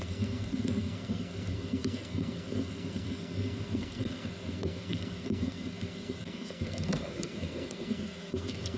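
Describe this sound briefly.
Small LEGO-compatible plastic bricks being handled and pressed together: many irregular clicks and snaps as pieces are fitted, over a steady low hum.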